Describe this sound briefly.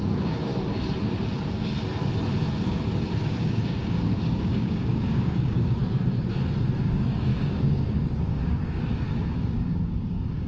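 Airbus A330-223F freighter's twin Pratt & Whitney PW4000 turbofans at takeoff thrust during the takeoff roll.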